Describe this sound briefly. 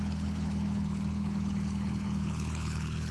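Engine of an M4 Sherman tank running as it drives past.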